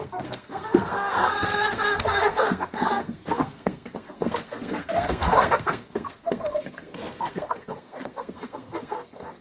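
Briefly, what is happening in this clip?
A flock of chickens clucking and calling as they crowd a feeding trough.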